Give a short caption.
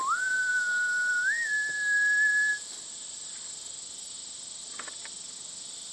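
A run of sharp clicks and taps.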